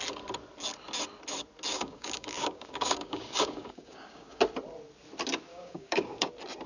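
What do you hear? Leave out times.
Hand tools and small plastic and metal parts in a distribution board clicking, scraping and rattling as a screwdriver works terminal screws and components are pressed onto the DIN rail.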